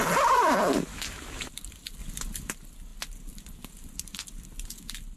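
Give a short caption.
A nylon sleeping bag rustling and its zipper pulled in two rasping strokes.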